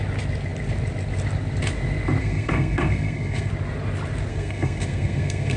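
An engine idling, a low steady hum, with a couple of sharp clicks about two and a half seconds in.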